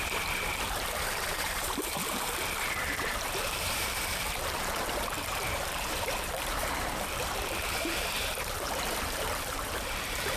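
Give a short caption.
Shallow stream running over flat bedrock, a steady rushing trickle.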